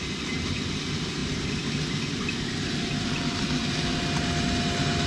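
Steady low rumble from a running reflux still rig, with a faint steady tone coming in about halfway through.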